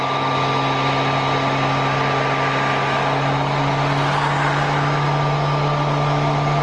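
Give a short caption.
Airbus A320-family airliner's jet engines running at ground idle after pushback: a loud, steady hum and whine.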